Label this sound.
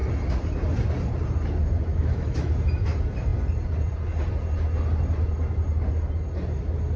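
freight train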